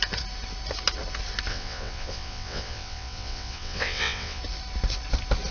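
Sheet of printer paper being folded and creased by hand: scattered soft rustles and small taps, with a brief rustle about three and a half seconds in.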